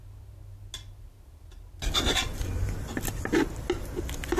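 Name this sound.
spoon in pot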